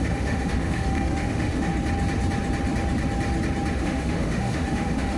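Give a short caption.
Steady drone of factory machinery on a pigment plant floor, with a constant tone running through it and no distinct events.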